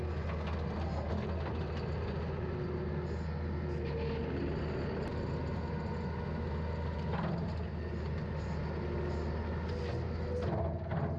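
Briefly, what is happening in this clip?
Takeuchi TL250 track loader running steadily under load, driving a hydraulic brush cutter, with scattered cracks and snaps as the blades chop through brush and saplings.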